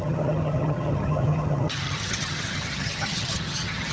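Road and engine rumble heard inside a moving car's cabin, steady and heavy in the low end. About two seconds in it cuts off abruptly to a much quieter outdoor hiss with a few faint ticks.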